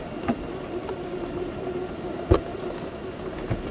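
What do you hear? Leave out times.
Traxxas TRX-6 RC crawler's electric motor and geared drivetrain whining steadily as it crawls slowly, with scattered clicks and knocks.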